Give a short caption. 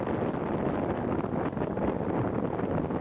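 Wind blowing across the microphone: a steady, even rushing noise with no break.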